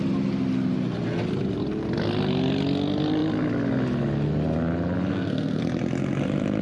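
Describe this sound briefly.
Several car engines revving and accelerating, one after another, as cars pull away through an intersection, the pitch rising and falling with each gear and throttle change. Tyres hiss on the wet road underneath.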